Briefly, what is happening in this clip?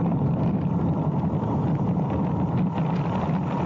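Steady rush of wind buffeting the microphone, with the rolling hum of a road bicycle descending at speed on asphalt.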